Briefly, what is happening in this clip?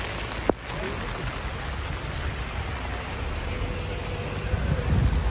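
Steady rain falling on wet paving and stall tarpaulins.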